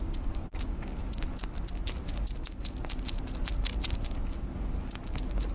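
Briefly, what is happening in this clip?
Sugar glider gnawing and chewing a stick-shaped treat close to the microphone: quick, irregular crunchy clicks and crackles, over a steady low hum.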